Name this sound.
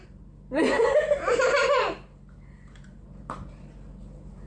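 beep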